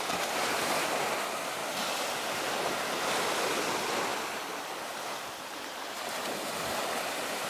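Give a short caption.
Small sea waves breaking and washing up a sandy beach.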